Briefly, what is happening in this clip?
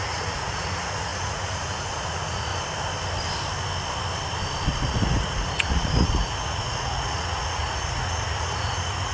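Evening chorus of insects chirping steadily at several high pitches at once, over a low steady hum.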